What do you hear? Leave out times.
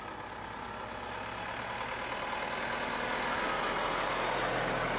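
A vehicle driving past on a tar road.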